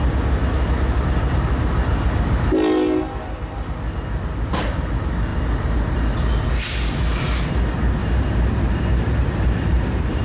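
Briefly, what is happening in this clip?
Norfolk Southern diesel locomotive air horn sounding over the steady rumble of the train.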